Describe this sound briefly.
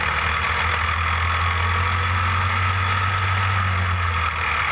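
Caged dirt-track kart's engine running hard, heard from on board.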